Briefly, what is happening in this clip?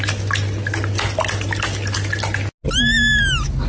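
Crackling and light splashing of a foam-filled bath over a steady low hum.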